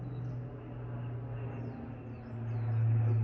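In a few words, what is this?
aircraft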